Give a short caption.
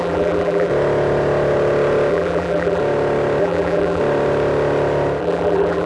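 A large shredding machine running steadily.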